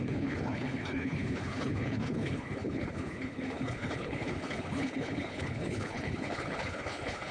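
PKP Intercity Pendolino (ED250) electric train rolling past on a far track: a steady rumble of wheels with clicking over rail joints, easing off slightly as it pulls away.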